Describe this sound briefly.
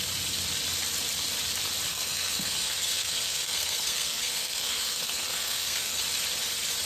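Cod fillets sizzling steadily as they pan-fry in hot oil in a nonstick frying pan.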